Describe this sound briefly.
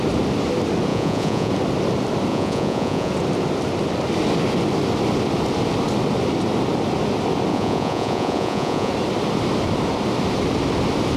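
Heavy ocean surf breaking on black lava rocks, a continuous rushing wash of waves.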